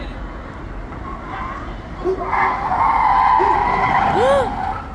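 Car tyres squealing as a car corners hard at the junction, starting about two and a half seconds in and lasting a couple of seconds with a few short chirps, over steady street traffic rumble.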